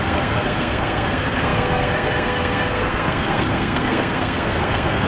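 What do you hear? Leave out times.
Steady street traffic noise: the continuous rumble and hiss of passing vehicles.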